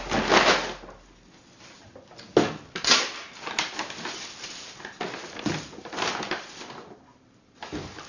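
Brown paper grocery bag rustling and crinkling in irregular bursts as groceries are unpacked from it, including a plastic-wrapped loaf of bread.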